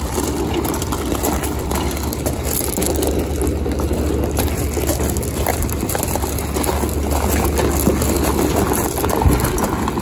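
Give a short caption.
Small tyres of a two-wheel tow dolly and a utility trailer rolling over loose gravel: a steady crunching with many small clicks of shifting stones.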